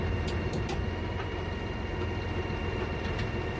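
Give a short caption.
Engine of a machine fitted with a dozer blade, running at idle.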